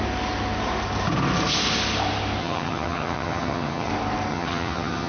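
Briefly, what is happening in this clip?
A dog moving about on a concrete floor, its paws padding and scuffling, over a steady low hum.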